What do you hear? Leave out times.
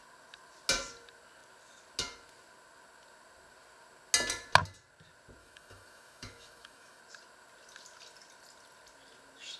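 Metal ladle clanking and scraping against stainless steel pots as soup is ladled from one pot into another. There are a few scattered clanks.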